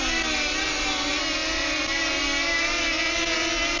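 DJI Flip drone hovering in place, its propellers giving a steady whir of several wavering tones that shift in pitch near the start. The drone is holding still at the end of a direction-track recording, just before it flies back on its own.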